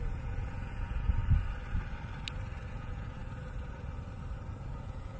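Distant jet airliner engines running steadily, a hum with several held tones, with wind rumbling on the microphone early on. A single sharp click sounds about two seconds in.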